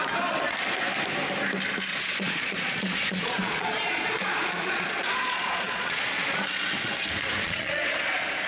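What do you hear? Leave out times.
Ball hockey play in a large arena: sticks clacking on the ball and the hard floor in scattered sharp knocks, mixed with indistinct shouting from players and spectators.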